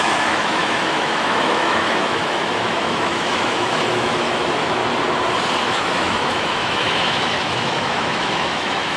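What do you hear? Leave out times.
Steady road-traffic noise, an even wash of sound with no single event standing out.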